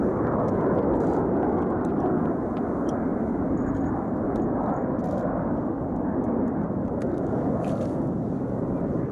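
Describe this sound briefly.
Kawasaki T-4 jet trainers of the Blue Impulse display team flying overhead.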